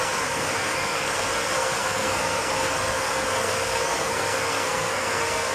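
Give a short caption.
Steady hum and whir of the machinery of a food-processing line for blanching, chilling and IQF freezing: conveyors, motors and fans running.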